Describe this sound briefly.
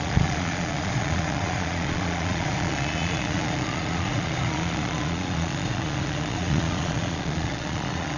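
Strong wind blowing through trees, with several louder gusts buffeting the microphone. Under it runs a steady low mechanical hum.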